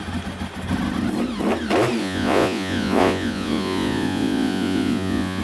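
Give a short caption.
Honda RC45's 750 cc V4 engine catching on fuel squirted into its intakes and running, revved up and down a few times.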